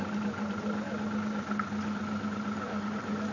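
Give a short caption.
Boat engine idling with a steady low hum that does not change in pitch or level throughout.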